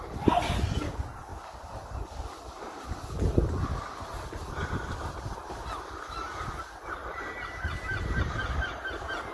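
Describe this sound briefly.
Birds calling.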